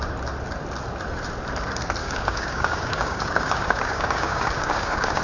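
Crowd applauding, the clapping growing denser about one and a half seconds in, over the low hum of a busy exhibition hall.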